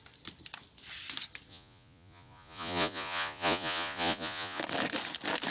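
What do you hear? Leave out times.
Plastic bubble-wrap packaging of a book mailer being torn open and crinkled by hand, in irregular rustling bursts with short pauses between them.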